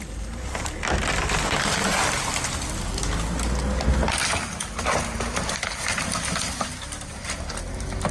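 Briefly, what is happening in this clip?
SHERP ATV's diesel engine running as the machine pushes into snow-covered saplings.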